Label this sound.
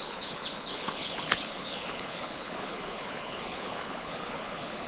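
outdoor ambience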